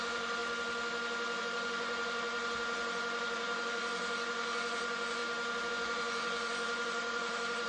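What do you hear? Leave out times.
Wood lathe running steadily: a constant electric hum with a few held tones, over a faint hiss as the turning tool cuts a spinning blank of cactus wood and resin.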